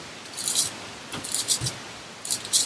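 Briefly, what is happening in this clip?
Hollow-ground straight razor shaving through lathered stubble on the chin.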